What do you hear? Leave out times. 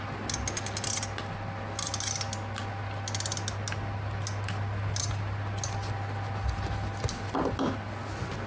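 A handheld tape runner rolled and pressed across a paper planner page, its gear mechanism clicking irregularly with short scratchy runs as the tape is laid down, over a faint low hum.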